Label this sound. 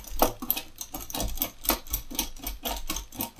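screwdriver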